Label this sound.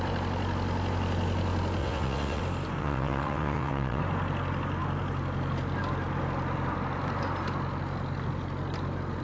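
locomotive engine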